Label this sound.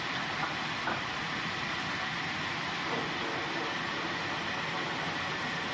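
machine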